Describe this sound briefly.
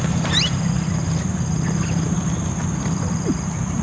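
Steady high insect drone over a low hum.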